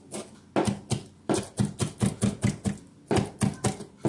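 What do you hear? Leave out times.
Chef's knife mincing peeled raw shrimp on a plastic cutting board.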